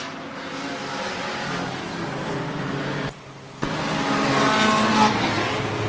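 A pack of enduro race cars running laps on an oval track, several engines sounding together at once. The sound briefly drops out about three seconds in.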